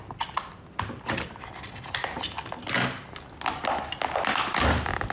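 Stiff clear plastic blister packaging being cut with scissors and pulled open: irregular crackling and clicking, with louder snaps of plastic about two and a half and four and a half seconds in.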